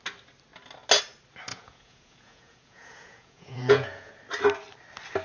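A few sharp knocks and clicks as a metal amplifier chassis is shifted and set down on a workbench, the loudest about a second in.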